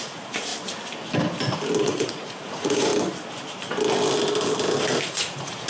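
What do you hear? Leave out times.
Bench vise being wound in to press the rubber bushing out of an engine mount with a socket: two sharp metal clicks.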